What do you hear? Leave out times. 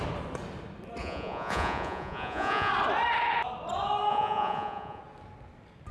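Badminton doubles play on a wooden gym floor: rackets repeatedly smacking the shuttlecock and shoes striking the court in sharp, irregular hits, with players shouting between some of the strokes.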